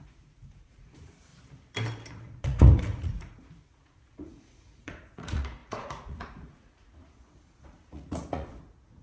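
An interior door being handled, opened and pushed shut, with several thuds and knocks; the loudest is a deep thump about two and a half seconds in.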